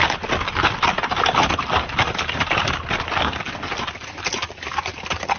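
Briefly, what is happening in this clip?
Hooves of a passing string of pack animals clip-clopping on the trail.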